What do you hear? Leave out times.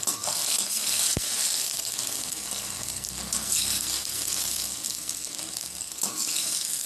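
Shallow-fried okra pieces sizzling in hot oil in a stainless steel kadhai while a perforated steel skimmer scrapes and scoops them out. There is a steady hiss, broken by several sharp clicks of the metal spoon against the pan.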